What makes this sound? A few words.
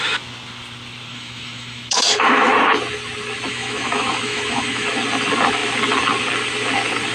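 radio static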